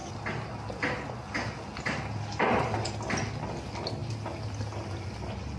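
Batter-coated brinjal slice deep-frying in hot oil: a soft steady sizzle with scattered sharp pops and crackles, the loudest about two seconds in.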